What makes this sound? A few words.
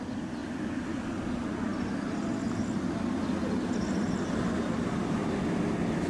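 diesel train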